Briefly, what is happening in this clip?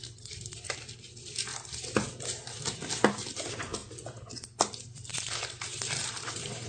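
Dyed gym chalk reforms being crushed and crumbled by hand: dry crunching and crackling with a gritty, powdery rustle, in bursts broken by a few short pauses.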